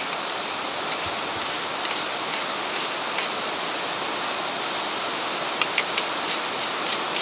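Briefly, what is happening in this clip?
Hand ratchet clicking in runs as it spins nuts down onto the studs of an aluminum strut-top leveling spacer.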